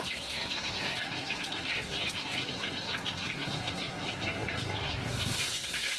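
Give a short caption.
A wok heating on a high-powered gas burner: a steady loud hiss with constant crackling as the hot oil spits.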